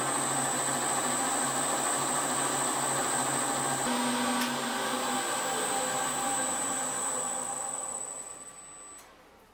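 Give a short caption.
Warco milling machine running with a steady high whine and gear hum as an end mill cuts away the bearing-holder boss on a cast end plate.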